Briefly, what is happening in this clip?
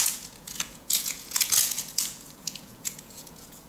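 Foil wrapper of a Magic: The Gathering draft booster pack being torn open and crumpled by hand.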